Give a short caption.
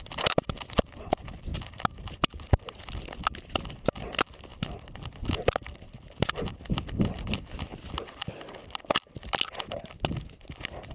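Rapid, irregular thuds and knocks of a Labrador retriever on the move, its paws and the collar-mounted camera jostling, heard close up from the collar.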